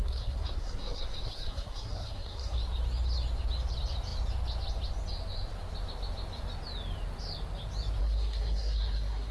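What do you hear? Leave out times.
Steady low rumble of a car driving on a winding highway, heard from inside, swelling and easing as it goes. Many short high chirps sound over it throughout.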